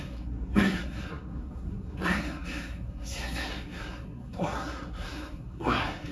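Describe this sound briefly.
A man breathing out hard in time with squat reps.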